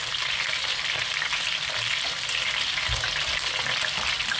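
Chicken thighs frying in hot oil in a frying pan: a steady sizzle with many small crackles and pops.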